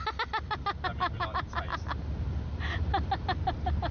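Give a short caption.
High-pitched laughter in two quick runs of short pulses.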